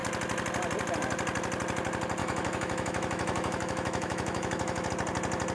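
Single-cylinder diesel engine driving an irrigation water pump, running steadily at speed with a fast, even putter and a steady hum.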